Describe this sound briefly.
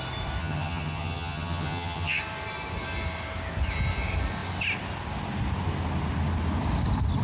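Small birds chirping repeatedly in the surrounding trees.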